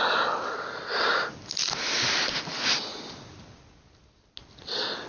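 A man breathing and sniffing close to the microphone, with two sharp clicks about one and a half seconds in from a stylus tapping the tablet screen, and one last short breath near the end.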